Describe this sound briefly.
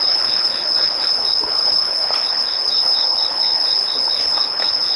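Night insect chorus: one insect sings a continuous high-pitched trill while another chirps in rapid, even pulses that come and go.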